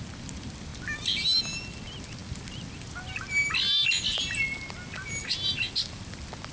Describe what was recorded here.
number of Red winged blackbird males doing there mating calls above the marshland of Tomales Bay ... In a second half of the recording you could hear a female responding